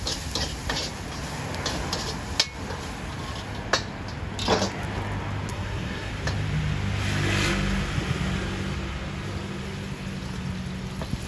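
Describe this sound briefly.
Fried rice sizzling in a wok over a gas flame while a metal spatula scrapes and clanks against the pan in many sharp strikes.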